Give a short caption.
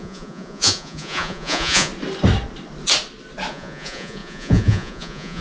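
Scattered sharp clicks and knocks of hand tools and a breaker bar working on a supercharger's metal casing on a workbench.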